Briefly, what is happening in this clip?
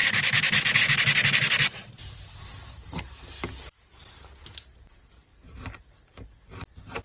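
A wooden knife handle scale is rubbed back and forth on a sheet of sandpaper in quick, steady strokes.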